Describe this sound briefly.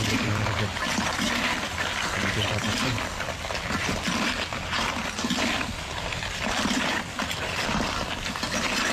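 Metal utensils and a cooking pot clinking and clattering over and over.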